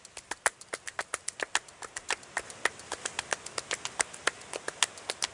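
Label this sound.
clicks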